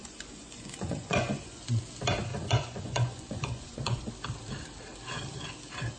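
A knife cutting through a grilled chicken breast held down with metal tongs on a plate: an uneven string of sharp clicks and scrapes as the blade and tongs knock and drag on the plate, the loudest a little over a second in.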